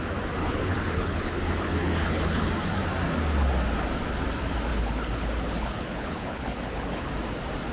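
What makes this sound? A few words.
traffic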